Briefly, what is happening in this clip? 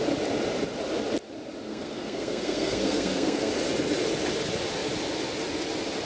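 Street traffic on a slushy winter road: a steady, loud hiss of car tyres on wet slush, with passing vehicles.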